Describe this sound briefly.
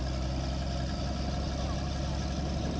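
Light helicopter's engine and rotor running steadily on the pad.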